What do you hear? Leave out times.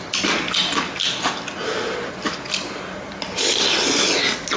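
Close-miked mukbang eating: chewing and biting into sundae gukbap and kimchi, with chopsticks and a wooden spoon clicking against an earthenware pot.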